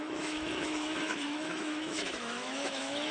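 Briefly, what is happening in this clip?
VW Scirocco drift car's engine held at high revs, its pitch wavering up and down as the throttle is worked through a drift, over the squeal of spinning rear tyres.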